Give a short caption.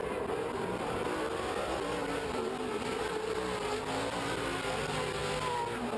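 Several Pro2 short-course off-road race trucks' V8 engines running on the track as a constant loud din, their pitch rising and falling as they accelerate and back off through the corners.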